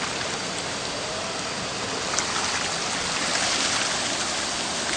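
Steady rushing of a stream at the top of a waterfall, water running over small cascades.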